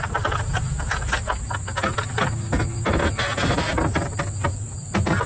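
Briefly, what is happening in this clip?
Aluminium-framed solar panel being fed up into a ground-mount rack: scattered knocks, clicks and scrapes of the frame against the metal rails and neighbouring panels as it is set in place.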